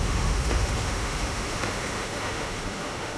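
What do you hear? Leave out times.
Traxxas TRX-4 RC crawler driving over a gravel dirt track: a steady noisy rumble of motor, drivetrain and tyres with a few small ticks of stones.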